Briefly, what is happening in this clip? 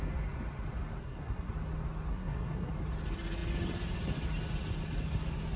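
Maserati GranTurismo's V8 cruising steadily at highway speed, heard from inside the cabin as a low, even drone mixed with road noise.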